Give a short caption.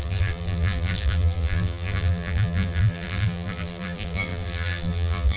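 Hands pressing and stretching a piece of biscuit dough flat on a plastic cutting board: soft thumps and light taps.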